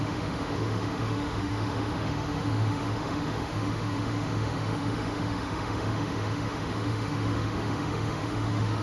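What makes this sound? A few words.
machine hum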